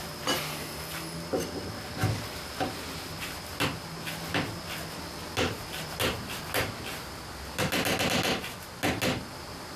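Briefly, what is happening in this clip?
Sharp wooden clicks and knocks as loose split-wood spindles are handled, twisted and rocked in their holes in a chair seat.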